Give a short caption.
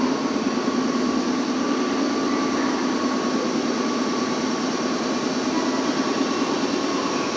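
Electric local train at the station platform.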